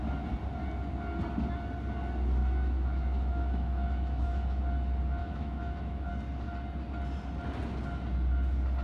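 Electric commuter train pulling away from the platform and running off into the distance: a steady low rumble of wheels on rails with a faint steady whine over it.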